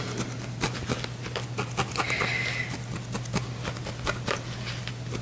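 Felting needle stabbing repeatedly through a wool ball into a foam pad: faint, irregular soft pokes and scratches, several a second, over a low steady hum.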